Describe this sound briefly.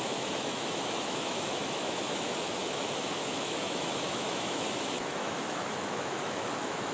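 Steady, even rushing noise of fast-flowing water.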